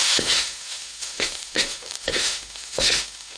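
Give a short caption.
Food sizzling in hot oil in a wok, stirred with a metal wok spatula that scrapes and clicks against the pan.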